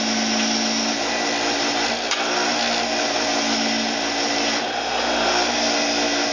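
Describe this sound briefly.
Bench grinder with a wire wheel running steadily, with an engine valve pressed against the wheel: a steady motor hum under a scratchy hiss as the wire brushes scrub carbon buildup off the back of the valve.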